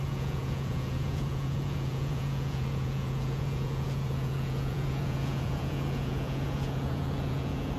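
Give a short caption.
Helicopter engine and rotor noise heard from inside the cabin in flight.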